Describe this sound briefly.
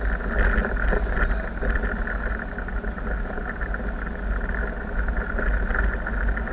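Cabin noise of a replacement bus driving at night: a steady deep rumble of engine and road with a constant hum.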